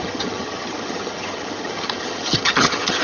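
Sony CMT-NEZ30's top-loading CD mechanism reading a freshly loaded disc: faint ticks, a sharper click about two and a half seconds in, then a faint whir as the disc spins up.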